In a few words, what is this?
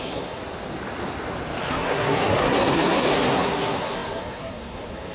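waves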